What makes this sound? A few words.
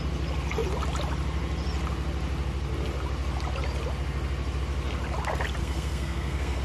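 drone and splashing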